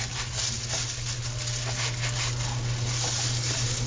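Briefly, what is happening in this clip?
Knife slicing raw chicken breast on a plastic cutting board, with crackly rustling of thin plastic food-handling gloves and a few sharp knife clicks on the board.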